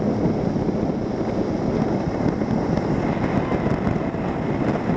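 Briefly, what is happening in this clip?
Racing outboard engine of a Formula One tunnel-hull powerboat running flat out, heard from on board with the rush of water and wind at racing speed.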